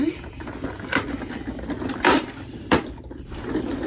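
Fingers pressing and prying at the perforated cardboard door of a Lindt chocolate advent calendar: three sharp clicks, the loudest about two and a quarter seconds in.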